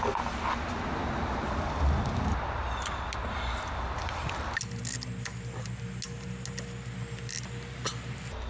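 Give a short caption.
Hand ratchet and socket working the 10 mm valve-cover bolts off a Honda K24 engine.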